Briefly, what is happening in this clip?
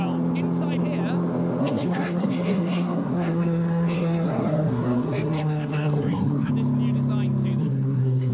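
Lamborghini Aventador LP720-4 50th Anniversary's V12 starting up: the revs flare as it fires.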